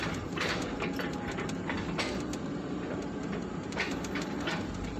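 Excavator's diesel engine running steadily under working load, heard from inside the cab, with occasional clunks as the bucket digs and scrapes wet mud.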